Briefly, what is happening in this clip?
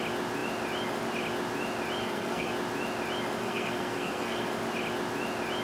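Steady outdoor night background of hiss and a low electrical hum, with a faint, high chirp that repeats at an even pace from a small animal.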